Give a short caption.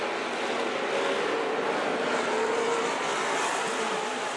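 A pack of hobby-class dirt track race cars running laps around a dirt oval, several engines sounding at once, each rising and falling in pitch as the cars go through the turns and down the straights. The level stays loud.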